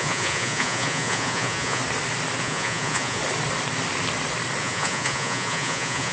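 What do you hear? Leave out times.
Cassava pieces deep-frying in hot oil.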